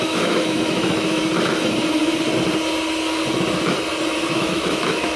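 Electric hand mixer running steadily, beating eggs, sugar and SP cake emulsifier into sponge-cake batter in a plastic bowl, a steady motor hum with a couple of brief knocks.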